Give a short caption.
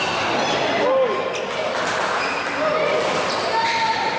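Badminton rally in a reverberant sports hall: repeated sharp racket strikes on the shuttlecock and players' footfalls on the court, over steady chatter from spectators.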